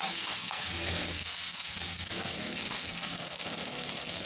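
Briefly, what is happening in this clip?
Cooked rice sizzling in a frying pan as it is stir-fried, a steady hiss, with light scattered clicks of wooden chopsticks tapping and scraping through the rice against the pan.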